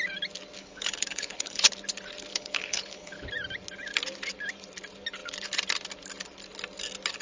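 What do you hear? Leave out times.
Irregular clicks, taps and light rattles of flat-pack toy-kitchen panels and small fittings being handled during assembly.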